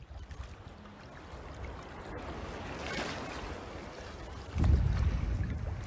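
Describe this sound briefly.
Wind on a phone microphone over open sea water.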